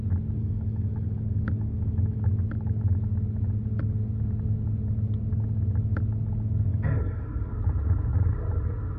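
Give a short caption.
Dishwasher motor running, heard from inside the tub.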